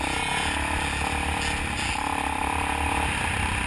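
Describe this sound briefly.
Dirt bike engine running at varying throttle, its pitch rising and falling as it rides over a rough grass track. One sharp knock late on.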